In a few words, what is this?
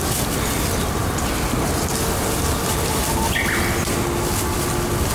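outdoor ambience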